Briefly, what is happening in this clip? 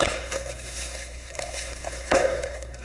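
Gift wrapping paper being torn and crumpled as a present is unwrapped.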